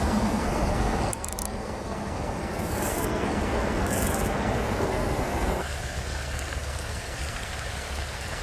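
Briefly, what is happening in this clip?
Pond fountain splashing.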